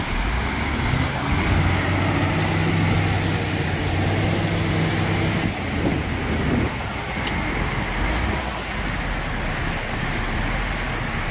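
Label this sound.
wheel loader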